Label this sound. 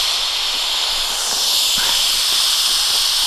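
gunshot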